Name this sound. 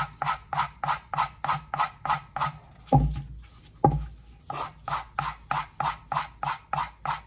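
knife strop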